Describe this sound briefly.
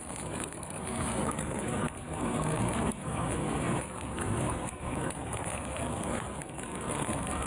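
Steady rain pattering down, with the burning pine-sap candle sizzling as raindrops fall into its melted sap.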